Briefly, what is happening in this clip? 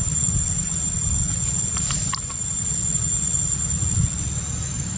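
Insects droning as a steady high-pitched whine, over a constant low rumble.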